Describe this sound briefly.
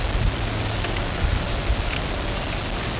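Steady, even chirring of field insects such as crickets, with a few faint ticks.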